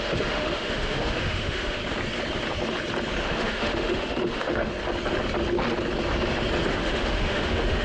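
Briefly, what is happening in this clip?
Mountain bike descending a rough, loose volcanic trail: the tyres rolling and skidding over gravel and rock, with a steady rush of noise and many small knocks and rattles from the bike throughout.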